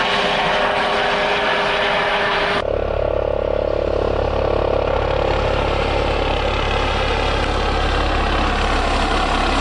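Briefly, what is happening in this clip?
Airbus ACH145 (five-blade H145 D3) helicopter in flight: steady turbine whine and rotor noise.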